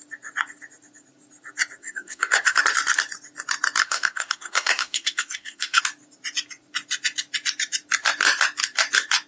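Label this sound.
slime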